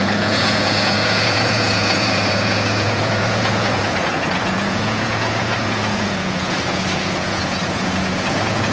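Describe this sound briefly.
Heavy Caterpillar diesel engines of a D10N bulldozer and a 651E wheel tractor-scraper working under load, as the dozer pushes the scraper while it loads; engine revs rise and fall throughout.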